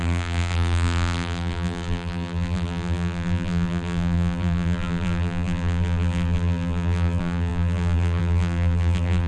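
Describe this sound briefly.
Union Pacific diesel locomotives leading a heavy freight work train at slow speed, with a steady deep engine rumble.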